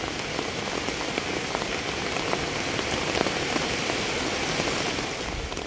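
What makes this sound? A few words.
rain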